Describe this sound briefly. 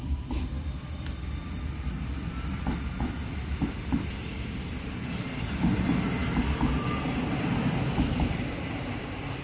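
Renfe commuter electric train pulling away and passing close by. A motor whine rises in pitch as it gathers speed, with a low rumble and sharp knocks from the wheels on the rails.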